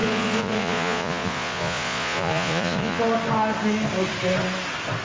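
Steam locomotive (4-8-2) hissing loudly as steam blasts from its open cylinder drain cocks while it moves slowly.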